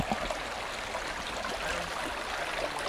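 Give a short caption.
Shallow, rocky brook babbling steadily as the water runs over stones.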